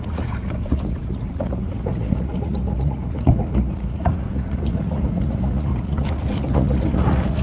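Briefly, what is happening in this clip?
Water splashing and sloshing around a swimmer and a capsized plastic fishing kayak while it is righted, with irregular small splashes and knocks over a steady rumble of wind on the microphone.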